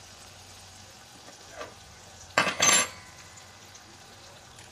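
Two quick clattering knocks of metal cookware, about a third of a second apart, over a faint steady sizzle of chicken frying in a pan.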